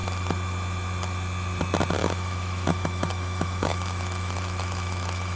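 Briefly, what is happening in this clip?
ExcelStor Technology CT210 10.2 GB hard drive spinning with a steady low hum while its heads seek in irregular clicks and short chatters, reading data as Windows XP boots from it.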